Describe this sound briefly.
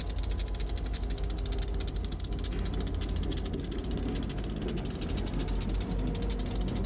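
EMD GP38-2 diesel locomotives running, one creeping slowly past close by. A steady low diesel drone with a fast, even clatter over it, growing slightly louder late on.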